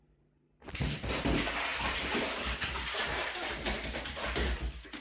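A cat falling into a bathtub of water: a sudden splash about a second in, then about four seconds of splashing and claws scrabbling against the tub's sides, which stops abruptly.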